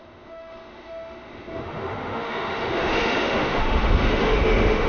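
Japanese level crossing's warning bell ringing in repeated pulses, then drowned out from about one and a half seconds in by a Seibu Shinjuku Line commuter train running through the crossing, its wheel and track rumble swelling and loudest in the second half.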